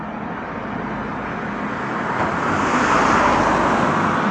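A car driving past on the street: its tyre and engine noise grows, is loudest about three seconds in, then fades.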